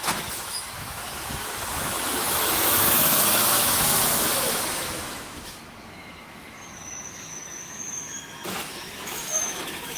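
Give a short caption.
Autocar automated side-loader garbage truck pulling up to the curb: engine running.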